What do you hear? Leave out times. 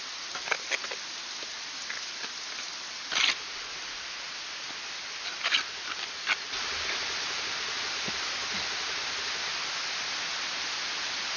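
Scattered short scrapes and knocks of a steel trowel working mortar in a wooden trough and of flat stones being set.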